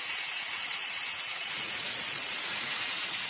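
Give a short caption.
Dustless suction sandblaster with automatic steel grit recovery: the machine hums steadily.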